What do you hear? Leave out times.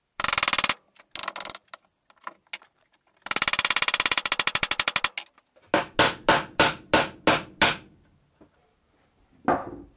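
Cordless circular saw cutting into a dry apple-wood log.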